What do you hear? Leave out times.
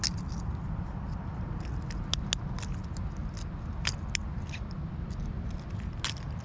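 Metal fishing pliers clicking and scraping against a crankbait's treble hooks as they are worked out of a bass's mouth: several sharp clicks scattered over a steady low rumble.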